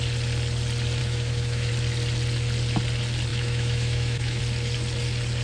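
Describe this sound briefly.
Prawns frying in hot oil in a nonstick pan, sizzling steadily, with a few light taps of the spatula as they are turned.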